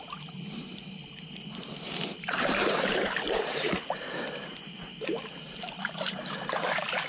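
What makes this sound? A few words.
fishing reel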